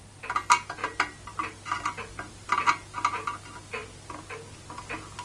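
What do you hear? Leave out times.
A small hand tool clicking and scraping on the tiny nuts and tinplate parts of a Mamod model steam engine as the boiler-strap nuts are undone.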